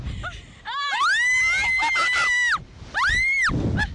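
Slingshot ride riders screaming: one long, high, steady scream held for nearly two seconds from about a second in, then a shorter scream that rises and falls near the end.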